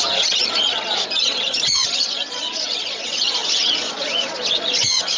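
Many caged small birds chirping and squawking at once, a dense chatter of short calls, with two louder squawks about one and a half seconds in and near the end.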